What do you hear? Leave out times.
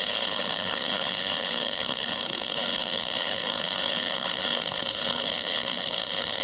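Arc welder running a long continuous bead on the steel dump bed.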